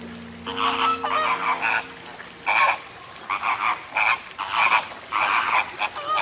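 A flock of flamingos calling: many short calls overlapping in quick bursts, cutting off suddenly near the end.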